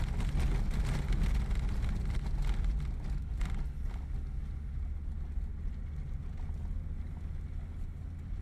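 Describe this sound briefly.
Engine drone and road noise inside the cab of an old vehicle driving slowly over a rough dirt road, with the body and dashboard rattling.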